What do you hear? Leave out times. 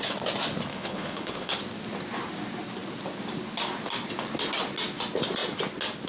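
Dogs' and puppy's claws clicking and pattering on a hard wooden floor as they play.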